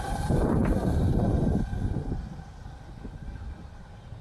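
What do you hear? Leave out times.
Narrow-gauge steam locomotive 99 4801-9 moving slowly.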